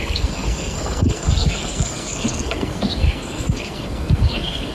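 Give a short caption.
Several birds singing from the wooded shore.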